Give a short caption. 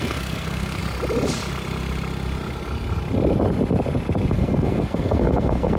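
Small motorcycle engine running steadily while riding, a low rumble.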